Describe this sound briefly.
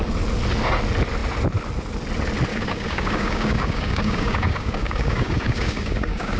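Wind rumbling on the microphone together with the rattle of a mountain bike going downhill over a rough, rocky dirt road: tyres crunching over loose stones and a steady run of small knocks and clatters from the bike.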